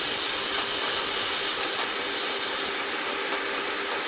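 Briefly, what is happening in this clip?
Shelled peanuts deep-frying in a wok of hot oil.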